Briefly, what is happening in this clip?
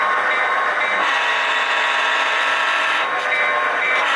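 Sound-equipped model Clinchfield F-unit diesel locomotive running, its diesel engine sound playing steadily from the model's speaker, getting louder as it approaches. Over it the horn sounds two long blasts, a short one and a final long one, the grade-crossing signal.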